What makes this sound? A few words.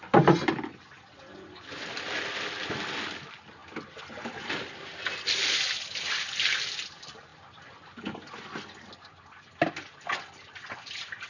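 pouring water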